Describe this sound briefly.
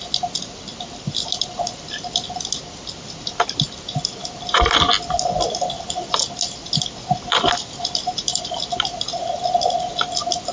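Underwater ambience on the seabed, heard through a camera's dive housing: a steady crackle of faint clicks over a faint steady hum.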